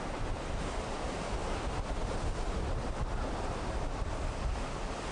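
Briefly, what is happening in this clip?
Ocean surf breaking steadily on a sandy beach, mixed with wind buffeting the microphone in a low, gusty rumble.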